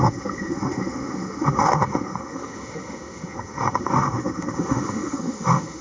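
A scuba diver's regulator breathing underwater, a loud burst of exhaled bubbles about one and a half seconds in. Shorter hissing breaths come near the start, around three and a half seconds in and near the end, over a low underwater rumble.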